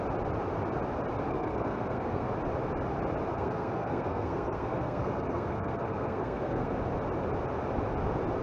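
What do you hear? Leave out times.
Steady wind noise on the microphone: an even, unbroken hiss and rumble with no other distinct sound.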